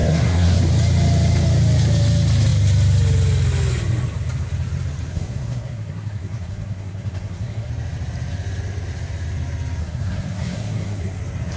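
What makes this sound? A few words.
UTV engine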